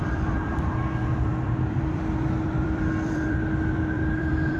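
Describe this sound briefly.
Outdoor city background: a steady low rumble and hum.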